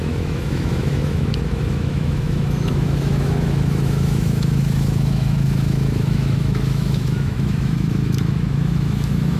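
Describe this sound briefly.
A motor vehicle's engine running with a steady low hum.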